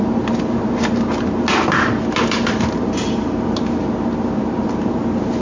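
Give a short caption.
Shrink-wrapped plastic CD jewel case being handled and turned over in the hand.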